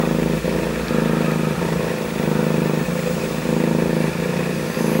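Domestic cat purring steadily and low, close up. She is in labour, purring between the births of her kittens with a newborn at her side.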